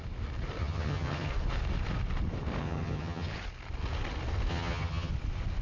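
Wind buffeting the camera's microphone as a skier glides down a groomed slope, with the skis hissing over the snow. It eases briefly about three and a half seconds in.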